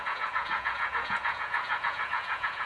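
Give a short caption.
O gauge model steam locomotive running with a DCC sound decoder, its speaker playing a steady chuffing exhaust beat at a fast, even rate, thin and high-pitched as from a small speaker.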